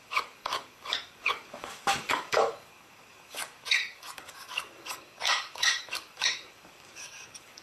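Small wooden thumbwheels on a planer sled's adjustable supports being turned by hand, giving irregular short scrapes, clicks and wood-on-wood knocks as the supports are raised to meet the board, with a few sharper clicks a little past the middle.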